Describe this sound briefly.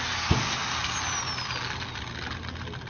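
Corded electric drill driving a screw into a wooden bookshelf panel at full speed.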